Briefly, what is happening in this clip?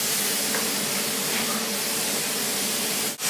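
Harbor Freight plasma cutter torch cutting through a 6-inch steel I-beam: a loud, steady hiss.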